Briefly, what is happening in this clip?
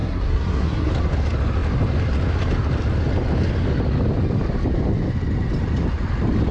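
Honda Africa Twin 1100's parallel-twin engine running steadily as the motorcycle rides over rough ground, with wind rumbling on the microphone.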